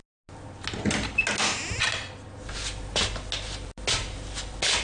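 A series of sharp clicks and knocks in a small room, clustered about a second in and then spaced out singly, with a brief dead cut to silence near the start.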